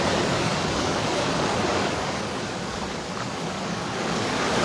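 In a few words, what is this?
rushing noise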